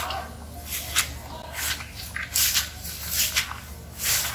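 Footsteps of a person in sandals walking through thick grass, a soft swishing rustle with each step, roughly one step every second or a little faster.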